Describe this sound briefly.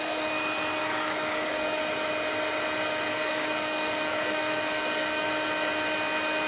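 Handheld embossing heat tool running steadily, blowing hot air to melt embossing powder on a stamped card.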